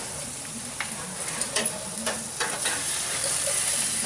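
Food sizzling on an open gas grill, a steady frying hiss, with a few short clicks and scrapes of a utensil on the grate.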